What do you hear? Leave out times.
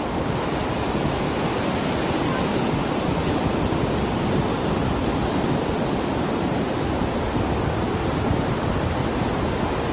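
Ocean surf: waves breaking and washing in, a steady rush of noise that does not let up.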